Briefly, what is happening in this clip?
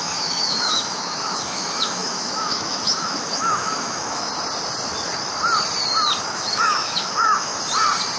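A steady chorus of insects.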